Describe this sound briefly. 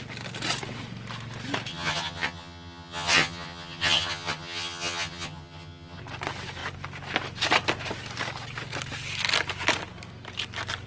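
Cardboard box and plastic packaging being handled and unwrapped: irregular crinkling, rustling and scraping, with short sharp crackles.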